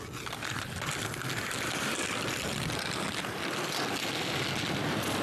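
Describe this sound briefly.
Inline skate wheels rolling fast over rough concrete pavement.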